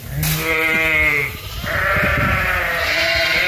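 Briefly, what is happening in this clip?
A flock of sheep, ewes and young lambs, bleating over and over, with many calls overlapping one another throughout.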